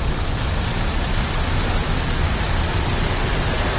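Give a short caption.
City street traffic: engines running.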